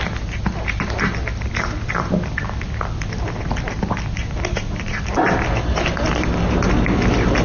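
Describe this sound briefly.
A cat chewing and biting at a chunk of food in a metal dish: a run of short, irregular chewing clicks.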